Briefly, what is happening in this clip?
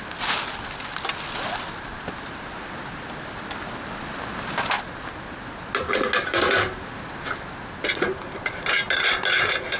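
Camping gear being handled over a steady background rush.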